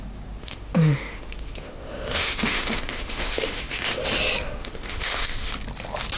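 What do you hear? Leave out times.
Dried roasted seaweed (nori) sheet crinkling and rustling as it is handled and folded around prawn meat, with a few short knocks.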